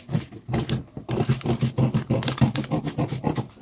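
Orange-handled scissors cutting through pattern paper: rapid repeated snips, several a second, with the paper rustling.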